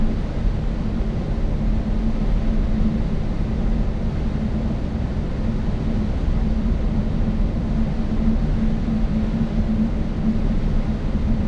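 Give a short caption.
Cabin noise of a coach bus under way: steady engine and road noise with a low hum.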